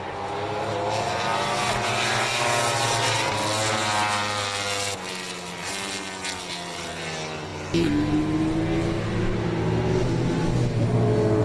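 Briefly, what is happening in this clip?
MotoGP prototype race motorcycles running on track: high-revving engines accelerating and changing gear as bikes pass, the pitch sliding up and down, in several cut-together clips.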